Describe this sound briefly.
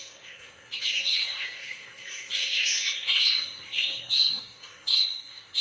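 A flock of budgerigars chattering: rapid overlapping chirps, warbles and squawks.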